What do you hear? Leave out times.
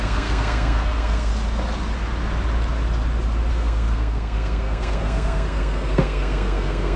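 Road traffic: a steady low rumble.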